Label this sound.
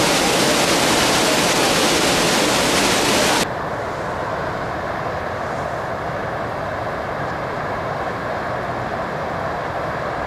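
waterfall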